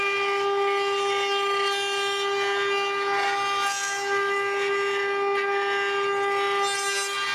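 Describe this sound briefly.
JCUT 2415-8R multi-head CNC router with rotary axes carving wood: its spindles hold a steady high whine at one pitch with overtones, over the rough rasp of the bits cutting the wood.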